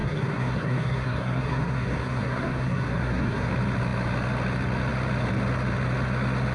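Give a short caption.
Shibaura V52F tractor's 52 hp four-cylinder diesel engine running steadily under load as it drives a rear rotary tiller through a wet rice paddy.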